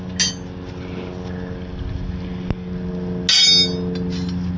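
Steel pole and rebar knocking together while the rebar is bent by hand: a sharp click, then about a second later a loud metallic clang that rings briefly. A steady low hum runs underneath.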